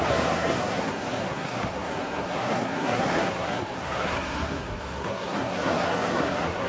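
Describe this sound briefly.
Jet ski running through surf.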